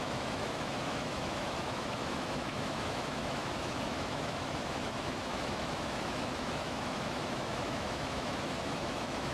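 Fast white-water river rushing and churning over rocks, a steady, even rush of water noise.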